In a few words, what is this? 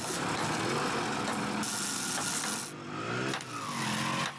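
hammer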